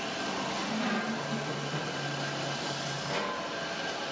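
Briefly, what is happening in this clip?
Belt-driven lathe spinning a metal pressure cooker body while a hand-held cutting tool scrapes against the rim, trimming it: a steady mechanical grinding noise with a thin whine running through it.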